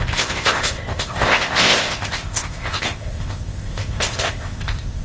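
Large plastic bag of shredded cheese crinkling as it is handled, in several short rustling bursts over the first few seconds, loudest about two seconds in, then quieter.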